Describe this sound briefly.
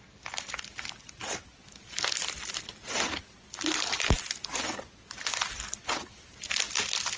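Foam-bead slime (floam) being stretched, squeezed and kneaded by hand, the beads crackling and crunching in irregular bursts.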